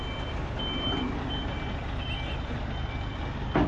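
Truck reversing alarm beeping in uneven pulses of a two-note tone over the low rumble of the Scania V8 tractor unit's diesel engine, as the extendable low-loader trailer is pushed back in. A brief loud burst of noise cuts across near the end.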